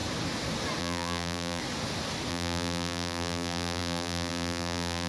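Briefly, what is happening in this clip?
Fountain jets splashing into a pool: a steady rush of falling water.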